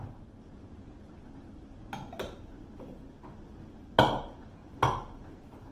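Kitchen bowls clinking: two light taps, then two sharp knocks a little under a second apart as a small red bowl is set down into a clear dish on the table.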